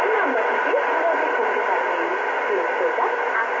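Shortwave AM broadcast of a voice speaking Bengali, received on a Yaesu FRG-100 communications receiver tuned to 5845 kHz and played through its loudspeaker. The voice sounds thin and narrow, over a steady hiss.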